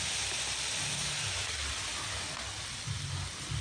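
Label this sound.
frying food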